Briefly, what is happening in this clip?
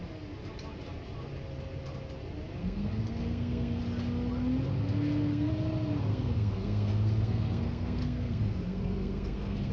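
Alexander Dennis Enviro400 MMC double-decker bus engine and drivetrain heard from on board: a steady hum that climbs as the bus pulls away, holds.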